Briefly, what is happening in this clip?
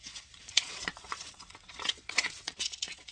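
Kitchen prep handling and rustling.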